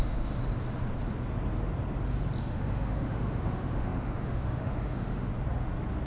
Rue Vaugelas, Aix-les-Bains, France - Les martinets
Le ballet des martinets au dessus des toits d'Aix-les-bains depuis la cour de la MJC un dimanche matin.